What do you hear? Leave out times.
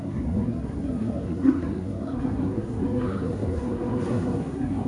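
Singapore MRT train running, heard from inside the carriage: a steady rumble with a faint whine that rises in and fades out several times.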